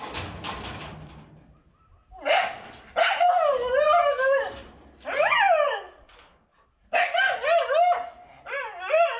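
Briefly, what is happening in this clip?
Kombai dogs whining in excitement.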